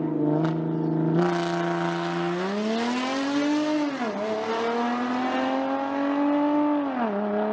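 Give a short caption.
Audi with an ARMYTRIX valved cat-back exhaust revving and holding revs at a standstill.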